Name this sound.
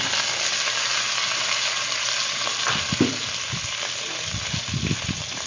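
frying oil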